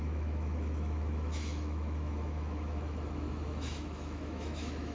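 Indian Railways electric locomotive pulling into the platform alongside: a steady low hum and rumble from the passing locomotive, broken by several short hisses.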